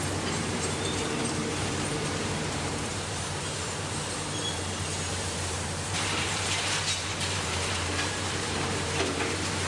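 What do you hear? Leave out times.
Heavy demolition excavators' diesel engines running steadily under a constant noisy clatter of demolition work.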